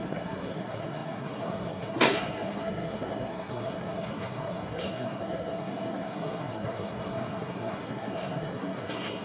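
Sharp snap of hand tools on wiring at an electrical breaker panel about one and a half seconds in, followed by a few light clicks, over a steady room hum with a faint high whine.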